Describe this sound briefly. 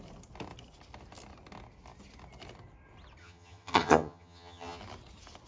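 Scattered clicks and light clunks of a wrench and a car battery's positive terminal clamp being worked loose and lifted off the post.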